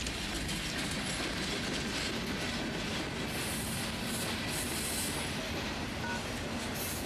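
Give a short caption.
Freight cars of a slow-moving CSX freight train rolling past close by: a steady rumble of steel wheels on rail.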